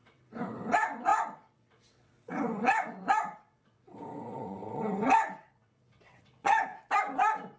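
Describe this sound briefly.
Small dog barking at a cat in quick bursts of two to four yaps, with low growls in between.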